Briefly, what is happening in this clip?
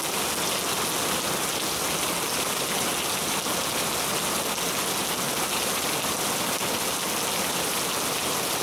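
Heavy rain falling steadily, an even hiss with a few sharper drop ticks here and there.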